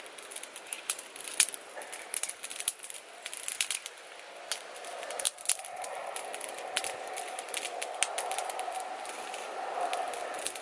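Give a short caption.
Small wood fire crackling, with frequent sharp snaps and pops, while sticks are moved and pushed into the flames.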